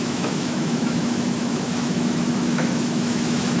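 Steady hiss with a constant low hum from background machinery running in the room.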